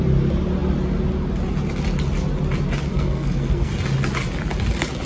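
Scissors snipping through plastic stretch wrap on a parcel, with irregular crinkles and crackles of the plastic starting about one and a half seconds in, over a steady low hum.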